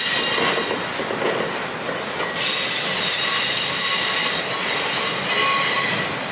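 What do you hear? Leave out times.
Autorack cars of a freight train rolling past, wheels squealing against the rails. The squeal comes and goes in bouts over a steady rumble of the cars.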